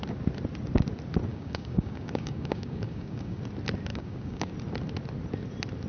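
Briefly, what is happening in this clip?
Wood campfire crackling.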